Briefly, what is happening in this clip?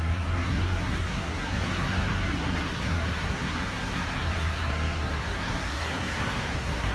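Steady storm rain falling on the street and roofs, mixed with the sound of traffic on the wet road.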